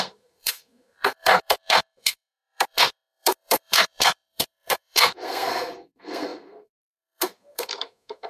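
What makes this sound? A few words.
magnetic balls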